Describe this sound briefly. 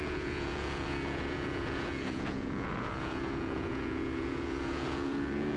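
Yamaha YZ dirt bike's single-cylinder engine running at road speed, heard up close from the rider's helmet over a steady rush of noise.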